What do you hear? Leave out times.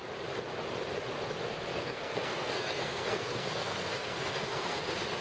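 Whitewater river rapids rushing loudly and steadily from on board a boat running through them.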